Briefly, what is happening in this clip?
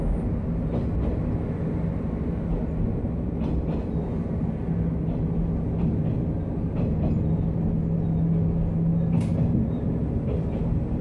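Noto Railway NT200 diesel railcar moving off from a station: its diesel engine drones steadily under power, with rail noise underneath.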